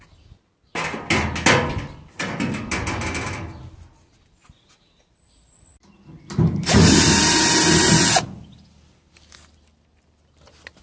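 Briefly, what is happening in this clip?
Cordless drill-driver working the screws of a tumble dryer's sheet-metal casing.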